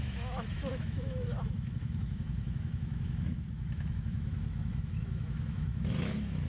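Quad bike (ATV) engine revving hard as its wheels spin in deep mud, getting nowhere: the quad is bogged down. The revs surge briefly near the end.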